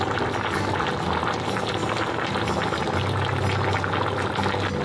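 Pork backbone and potato stew (gamjatang) boiling in a stainless steel pot: steady bubbling with many small pops and crackles.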